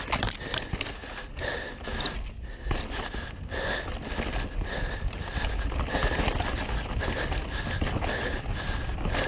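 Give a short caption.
Mountain bike riding noise on a dirt trail: tyres rolling, the bike rattling and knocking over bumps, under a constant low rumble.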